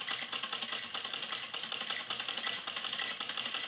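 Orient sewing machine running, its needle mechanism stitching with a fast, even clatter.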